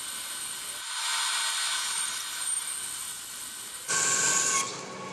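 Band saw blade cutting through a block of Verawood, a dense tropical hardwood, as the forward ramp of a plane body is cut with a slight curve. The cutting noise gets louder about a second in, and louder again for a moment about four seconds in.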